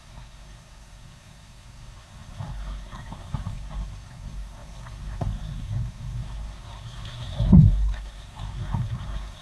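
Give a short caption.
Kayak being paddled, heard through a bow-mounted action camera: irregular low, muffled knocks and water sloshing against the hull with each stroke.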